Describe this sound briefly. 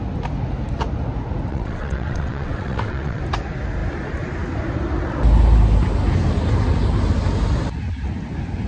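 Road traffic on a city street: a steady wash of passing cars.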